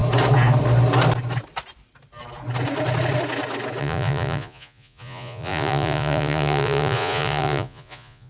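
Electric sewing machine stitching through layers of cork fabric in three steady runs, stopping briefly about one and a half seconds in, again about four and a half seconds in, and near the end.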